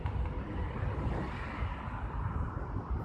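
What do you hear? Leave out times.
Road traffic passing on a multi-lane road: a steady low rumble.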